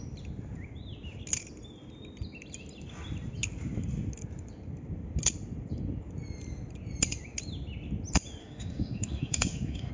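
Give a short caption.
Balisong (butterfly knife) being flipped: the handles clack and click irregularly as they swing around the pivots and meet.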